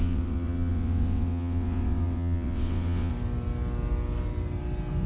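A steady low electrical hum with a slight buzz, unchanging throughout, and a brief faint rustle right at the start.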